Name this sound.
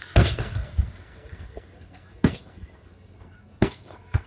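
fireworks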